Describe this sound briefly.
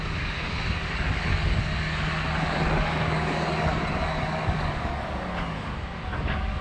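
Tracked excavator's diesel engine running.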